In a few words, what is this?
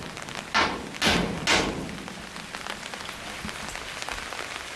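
wood striking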